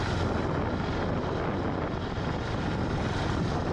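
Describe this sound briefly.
Husqvarna Vitpilen 701's single-cylinder engine running steadily as the motorcycle rides along, with wind noise on the microphone.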